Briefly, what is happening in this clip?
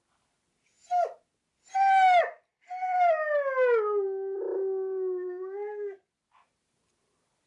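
Trail hound howling: a couple of short yips.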